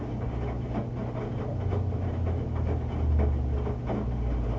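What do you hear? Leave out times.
Electrolux EFLS517SIW front-load washer in its wash cycle: the drum tumbles wet laundry with irregular sloshing and splashing over a steady motor hum.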